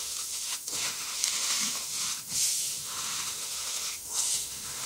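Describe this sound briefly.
Hands rubbing and pressing soft, powdery gym chalk against a hard surface: faint scratchy crunching and rustling.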